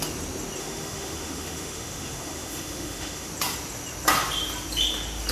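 Badminton rally: several sharp cracks of rackets striking the shuttlecock, spaced about a second apart in the second half, the loudest a little past three and a half seconds in.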